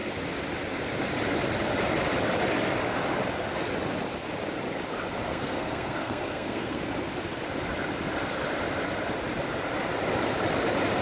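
Ocean surf breaking and washing over rocks, a steady rushing that swells louder about two seconds in and again near the end, with wind buffeting the microphone.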